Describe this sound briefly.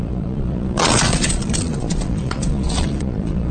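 Things cracking and crunching as they are crushed under a car's tyre.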